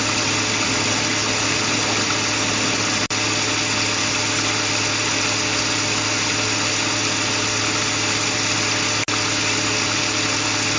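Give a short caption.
Steady low hum and hiss that does not change.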